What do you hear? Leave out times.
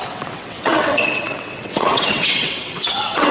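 Tennis rally on a hard court.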